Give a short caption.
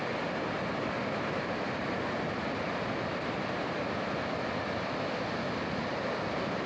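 Steady roar of ocean surf, waves breaking and whitewater washing toward the shore, holding an even level throughout.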